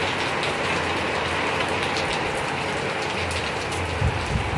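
Heavy rain falling steadily on garden leaves and plants, with scattered ticks of individual drops. A few low thumps come near the end.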